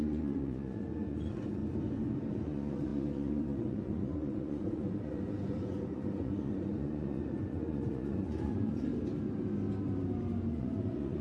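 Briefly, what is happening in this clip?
Karsan Bredamenarinibus Avancity+L CNG city bus under way, heard from inside the cabin: a steady engine and road rumble, with a drivetrain whine that falls in pitch as it slows.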